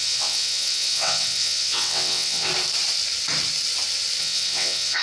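Chopped onions and spices frying in oil in an aluminium pressure cooker pan, with a steady sizzle. A spoon scrapes and knocks against the pot about seven times; the loudest knock comes near the end.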